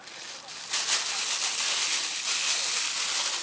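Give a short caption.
A skillet of chicken and sauce under shredded cheese sizzling on the grill.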